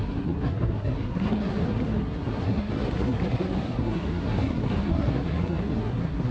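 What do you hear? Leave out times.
Steady road and wind noise of a car driving along a motorway: a low rumble with a fainter hiss above it.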